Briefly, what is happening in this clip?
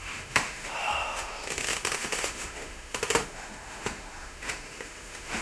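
Plastic bag wrapping crinkling and rustling inside a cardboard box as hands dig through the packing, with scattered sharp crackles.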